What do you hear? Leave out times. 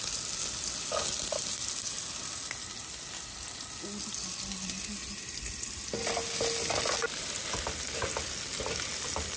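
Food frying and sizzling in a pan.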